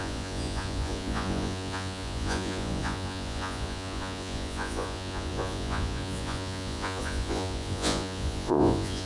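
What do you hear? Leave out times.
Long screwdriver turning the stock bolt deep inside a wooden rifle buttstock: faint, irregular small clicks and ticks.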